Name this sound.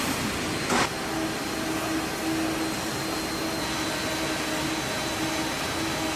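machinery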